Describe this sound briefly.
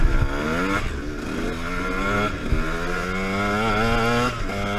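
Enduro dirt bike engine running on a trail ride.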